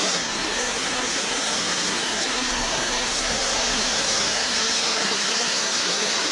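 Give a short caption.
Small creek cascade pouring over granite boulders into a pool: a steady rush of water.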